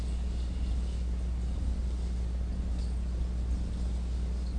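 Steady low electrical hum with light hiss, unchanging throughout.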